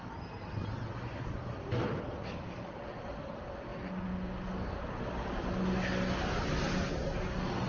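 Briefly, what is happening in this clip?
Street traffic.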